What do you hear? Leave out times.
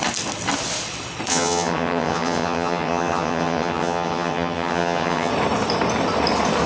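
Oxy-acetylene welding torch flame hissing and crackling with sharp pops while it plays on molten copper sheet.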